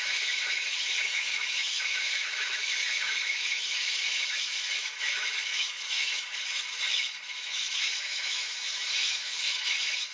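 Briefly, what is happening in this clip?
Oxyacetylene torch flame hissing steadily as it heats a copper heat-exchanger joint for brazing with a copper-silver-phosphorus rod.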